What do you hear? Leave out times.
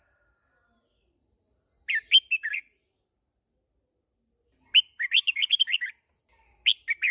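Red-whiskered bulbul singing.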